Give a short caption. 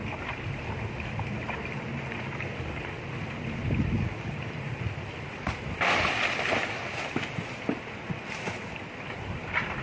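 Steady outdoor background rumble and hiss, with a few short knocks and rustles scattered through it.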